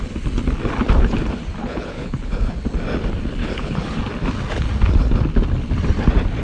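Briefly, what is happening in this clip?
A mountain bike riding down a trail.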